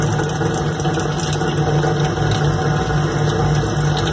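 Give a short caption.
Steady flowing water with a low constant hum, typical of an aquarium pump circulating the tank water.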